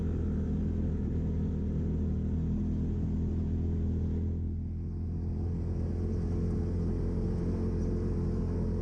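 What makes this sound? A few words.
UTV engine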